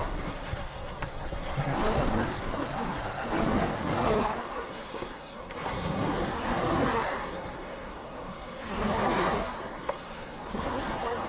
Seawaves inside a seacave
Recorded August 2021 at Naxos Greece with a Tascam DR-100 MK3